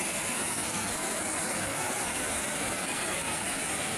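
Small forest waterfall and stream: a steady, even rush of falling and flowing water.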